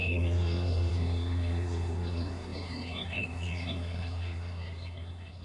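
Background soundtrack of bird chirps over a low steady drone, fading out to near silence near the end.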